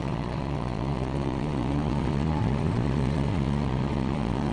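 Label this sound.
fire engine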